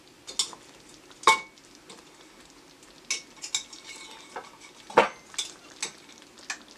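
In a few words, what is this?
tongs and pan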